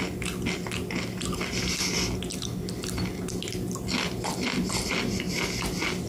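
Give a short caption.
Doritos Spicy Sweet Chili tortilla chips being bitten and chewed with the mouth close to the microphone: a faint run of irregular crunches.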